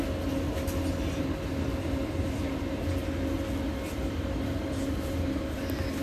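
Doha Metro train pulling out of a station into a tunnel, heard from inside the front car: a steady low rumble with a constant electric hum.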